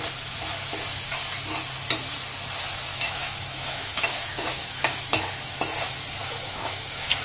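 Chopped onions sizzling in hot oil in a non-stick kadhai while a steel spatula stirs them, with the spatula scraping and clicking against the pan now and then. The onions are being sautéed on their way to golden.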